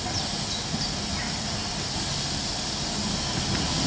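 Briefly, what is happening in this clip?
BR Fairburn 2-6-4 tank steam locomotive approaching slowly on the adjacent track: a low rumble that grows steadily louder.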